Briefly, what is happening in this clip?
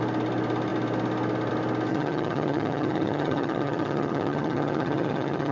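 8mm film projector running steadily, its motor and film mechanism whirring with a constant, even hum.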